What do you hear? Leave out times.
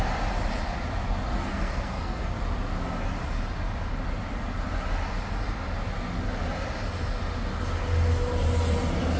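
Steady rumble of a vehicle driving on a highway.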